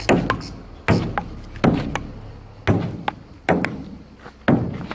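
Table tennis rally: the plastic ball clicking sharply off the paddles and the concrete table, about a dozen clicks, roughly two a second.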